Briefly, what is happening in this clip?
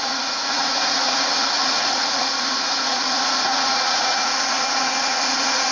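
Old Walita Firenze 325 W blender running steadily at one speed, its motor whining over the churn of frozen acerola and water in the jar. Acerola seeds can be heard knocking in the jar, which the owner puts down to a blade that must be worn.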